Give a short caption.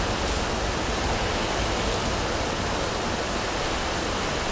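Steady heavy rain with deep rolling thunder.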